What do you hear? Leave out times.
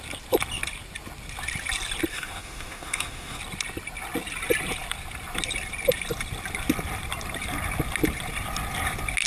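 Underwater sound heard through a camera's waterproof housing: irregular dull low knocks and gurgles over a faint steady hiss.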